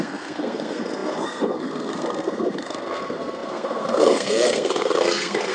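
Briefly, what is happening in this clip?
Motocross dirt bike engines running.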